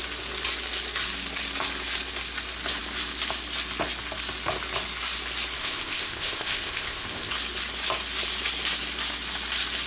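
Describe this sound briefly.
Beef chunks sizzling in a frying pan while being stirred with a wooden spoon: a steady frying hiss with many scattered sharp pops.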